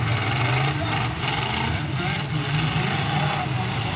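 Engines of several demolition derby cars running and revving at once, a loud, steady rumble with a few brief knocks mixed in.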